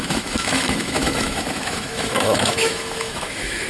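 Mountain bike rolling toward the camera over grass and dirt: tyre noise with scattered clicks and rattles, loudest about two and a half seconds in.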